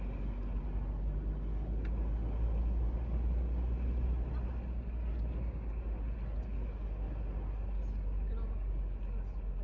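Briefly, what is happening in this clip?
A car driving on a sandy, unpaved desert track: steady engine and tyre noise with a heavy deep rumble.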